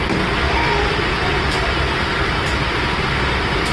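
A single small click as the bind button on the glider's internal receiver is pressed, then faint room hiss with a few very faint ticks.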